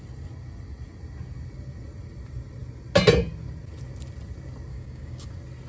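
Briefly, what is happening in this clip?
Eggs being beaten with a metal utensil in a ceramic bowl.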